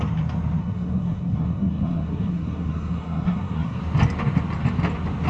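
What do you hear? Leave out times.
Tata Hitachi crawler excavator's diesel engine running steadily under digging load, its bucket cutting into a dry, rocky hillside.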